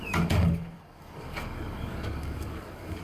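A door bangs once, loudly, about half a second in, then a steady low background.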